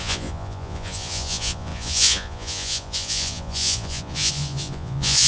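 Hands handling an LED shop-light fixture against a ceiling, making short irregular rustling and scraping noises, with one sharp click about five seconds in as it is pressed into place.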